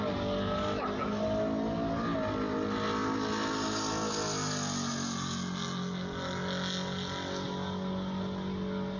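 Fox-body Ford Mustang drag car running hard down the drag strip. The engine note climbs, steps back at gear changes and climbs again, then holds high and steady near the end.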